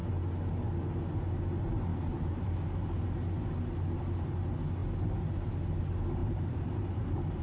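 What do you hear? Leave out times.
Steady road and engine noise of a car cruising at highway speed, heard from inside the cabin: a loud, even low drone with no break.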